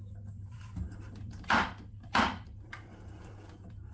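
Two sharp metal knocks about two-thirds of a second apart, then a lighter click: a chrome shower riser bar knocking against the bar mixer valve as it is seated.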